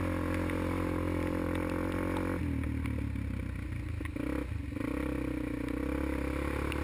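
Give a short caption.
ATV engine running under throttle while riding a rough trail.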